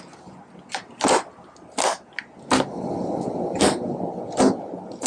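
Thick glitter slime being pressed and poked by fingers: six or so sharp pops roughly a second apart, with a stretch of soft squishing in the middle.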